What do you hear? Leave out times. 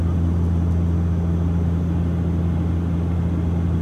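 Airliner passenger-cabin noise during descent: the steady, low drone of the jet engines and rushing airflow, heard inside the cabin.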